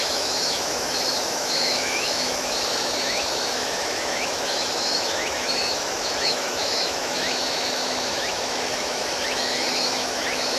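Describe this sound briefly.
Outdoor ambience of insects chirping in repeated pulses, over a faint steady low hum.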